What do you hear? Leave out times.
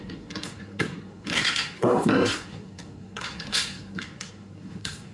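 Small clicks and taps of a screwdriver turning out screws and handling the metal and plastic parts of an airsoft rifle's receiver.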